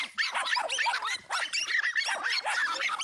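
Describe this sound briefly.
Several dogs barking and yelping at once in a dense, high-pitched, overlapping racket as they attack a large tegu lizard.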